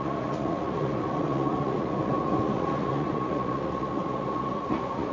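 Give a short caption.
Cab of an NS SLT electric multiple unit under way: the electric traction motors whine in a few steady tones that rise slowly in pitch as the train picks up speed, over a running rumble. Wheels click and knock over rail joints and points.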